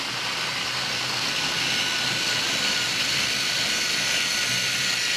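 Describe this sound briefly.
Battery-powered plastic Thomas & Friends toy trains running on plastic track: a steady whir of small electric motors and wheels rolling over the track, with a faint high whine.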